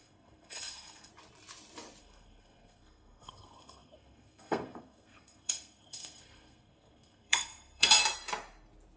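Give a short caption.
Ceramic bowls and plates clinking against a spoon and each other as puris are handled at the table: a series of separate sharp clinks with short ringing.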